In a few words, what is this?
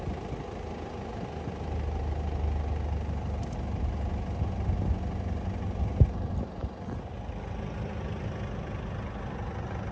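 engine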